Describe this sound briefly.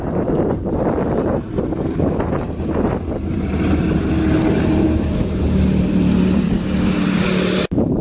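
Jet boat running on the river, with the rush of its Berkeley jet pump and water louder than the engine, and wind buffeting the microphone.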